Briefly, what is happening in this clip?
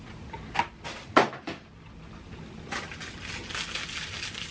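Close-miked eating sounds: wet chewing and mouth noises with scattered small clicks.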